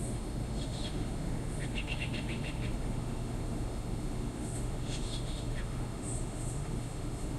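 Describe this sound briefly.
Small songbirds chirping in short scattered calls.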